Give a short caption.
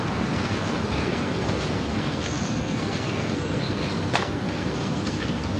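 Gentle rain falling steadily, an even hiss of drops.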